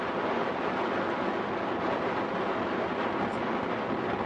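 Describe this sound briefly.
Airflow in hang glider flight buffeting the glider-mounted camera's microphone: a steady, loud rush of wind noise.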